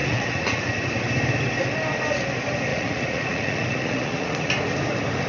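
Small electric forge blower running steadily, pushing air into a charcoal fire: a constant high whine over a rush of air. A faint clink about a second in and another near the end.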